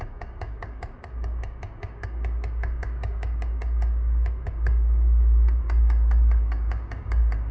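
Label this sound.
ticking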